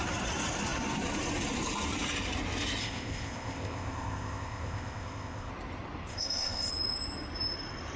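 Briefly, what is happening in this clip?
Steady outdoor traffic noise with a low rumble.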